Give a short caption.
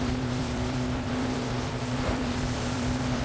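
Motorboat engine running steadily with the boat under way, together with wind rushing over the microphone and water noise from the chop.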